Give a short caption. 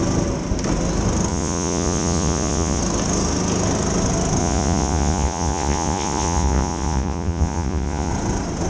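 Racing kart's small engine running hard, revving up and falling off again and again through the corners of a lap.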